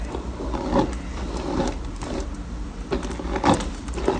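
Hair being brushed and handled with a paddle hairbrush: a series of irregular rustling strokes, several of them stronger in the second half, over a steady low room hum.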